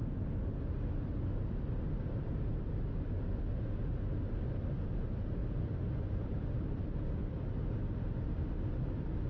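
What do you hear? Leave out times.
Steady drone of a BMW X6 xDrive45e plug-in hybrid heard from inside the cabin near its top speed: engine, tyre and wind noise, held in sixth gear as the car creeps from about 200 to nearly 250 km/h.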